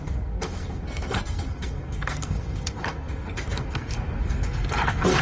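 Scattered light clicks and knocks of hand tools and metal parts in the engine bay as intake-manifold bolts are worked loose, with one louder clatter about five seconds in.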